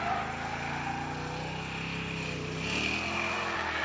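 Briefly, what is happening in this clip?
Ford 351 Windsor small-block V8 in a New Edge Mustang drifting: the engine revs up and down again and again while the rear tires squeal.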